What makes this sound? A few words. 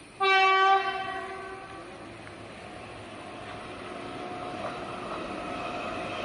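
train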